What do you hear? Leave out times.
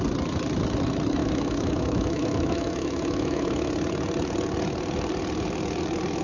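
Coleman CT200U mini bike's single-cylinder engine, fitted with a 30 mm PWK carburetor, running under way.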